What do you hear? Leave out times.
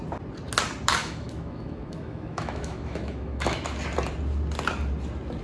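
Blue crab shells and legs clicking and knocking against a plastic cutting board as the crabs are picked up and set down: scattered taps.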